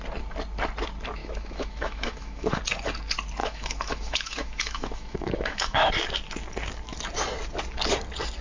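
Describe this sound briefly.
Close-miked biting and chewing of red-braised pork large intestine, a steady, irregular run of quick clicks from the mouth and the food.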